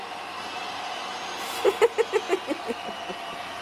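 A person laughing in a quick run of short bursts about two seconds in, over a steady, even rushing noise.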